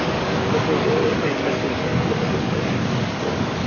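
Steady background noise of road traffic, an even rumble and hiss with a faint high whine coming and going.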